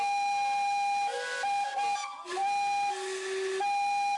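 Several steam locomotive whistles blowing together in a loud chord of different notes. One high note is held with brief breaks while the lower notes change pitch, and they all stop together near the end.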